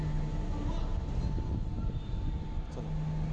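Steady background rumble of an airport terminal entrance, with a low hum and a thin high tone running under it.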